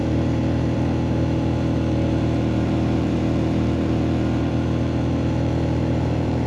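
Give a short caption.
Small boat's outboard motor running steadily at an even speed, close to the camera.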